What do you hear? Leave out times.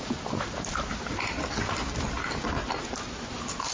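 Close-miked chewing of a fried cheese ball: crisp crunches of the crumb coating and many sharp, wet mouth clicks.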